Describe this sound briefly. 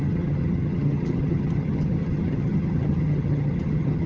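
Steady cabin noise inside a Boeing 737-800 on final approach with flaps down: the low drone of its CFM56 engines and the rush of air over the wing, with a faint steady high tone on top.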